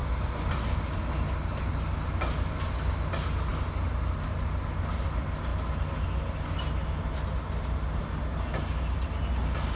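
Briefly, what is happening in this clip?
Colas Rail Freight Class 70 diesel locomotive, with its GE PowerHaul V16 engine, running past slowly as a steady low drone, hauling engineering wagons whose wheels give scattered clicks.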